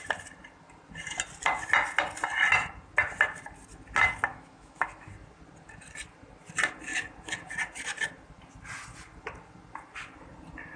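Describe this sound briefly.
A metal knife scraping and clicking around the inside of a metal springform cake pan to loosen the baked cake's edges.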